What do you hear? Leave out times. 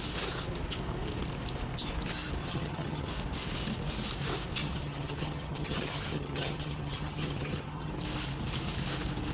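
Eating fish and rice by hand in a plastic glove: the glove crinkles and fingers scrape and tap against a stainless steel tray, with scattered small clicks, over a steady low hum.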